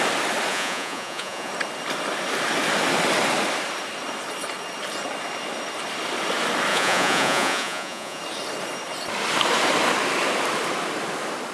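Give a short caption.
Small waves breaking and washing up on a sandy shore.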